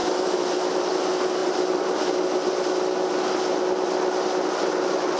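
Outboard motor of a shallow-water skiff running at a steady cruising speed, a constant whine over a steady rush of wind and water.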